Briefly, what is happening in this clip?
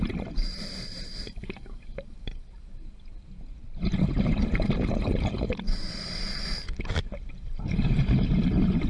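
A diver breathing through a scuba regulator underwater: a sharp hiss on each inhale and a bubbling rush of exhaust bubbles on each exhale, about three slow breaths.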